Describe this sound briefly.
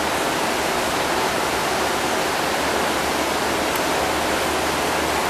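Aquarium tank water circulation and aeration: a steady rushing hiss like running water, with a faint low hum beneath it.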